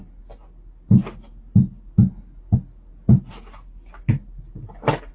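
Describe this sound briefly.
Paper crafting at a cutting mat: a string of light taps and clicks as paper sheets are handled, pressed down and glued with a glue stick.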